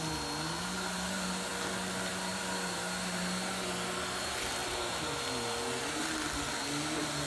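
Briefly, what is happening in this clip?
Bagless upright vacuum cleaner running on carpet.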